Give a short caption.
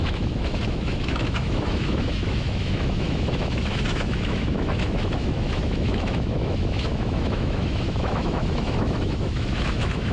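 Wind buffeting a GoPro's microphone on a Nacra F15 catamaran under sail, over water rushing and splashing past the hulls through the chop.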